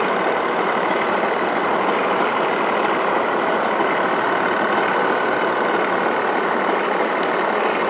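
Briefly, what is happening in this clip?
Radio-controlled model boats under way, a steady, unbroken motor hum with a faint high whine running through it.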